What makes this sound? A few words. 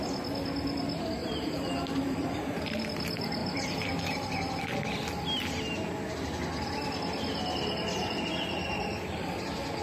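insect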